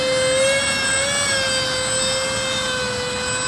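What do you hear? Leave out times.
Electric motors and propellers of a Banana Hobby V-22 Osprey RC model in flight.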